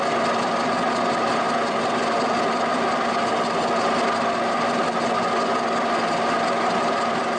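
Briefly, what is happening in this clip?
Giddings & Lewis horizontal boring mill running steadily with a constant machine whine, its milling cutter facing the rough cast-iron base of an old shaper.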